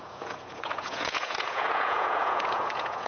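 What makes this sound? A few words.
hockey shot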